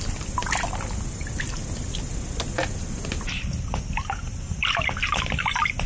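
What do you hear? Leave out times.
Water sloshing, splashing and dripping in a plastic basin as pieces of raw lamb are rubbed and rinsed by hand.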